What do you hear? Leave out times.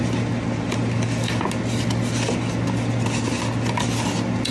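A paper envelope being opened by hand: scattered rustling, crinkling and small paper clicks.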